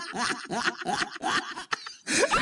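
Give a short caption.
A person's voice: short choppy sounds.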